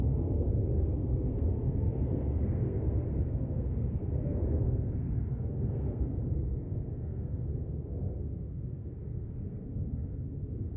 Llobregat - Barcelone - Espagne
Entre la plage et la piste de décollage.
Ambiance.
ZOOM F3 + AKG C451B
Catalunya, España, 24 July 2022